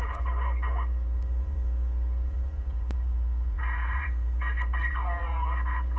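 CB radio audio from a receiver's speaker: short bursts of narrow, crackly radio sound and, near the end, a run of rising gliding tones, all over a steady low hum.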